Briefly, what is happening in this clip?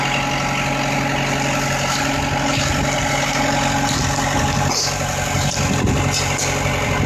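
Daewoo skid steer loader's engine running steadily at idle.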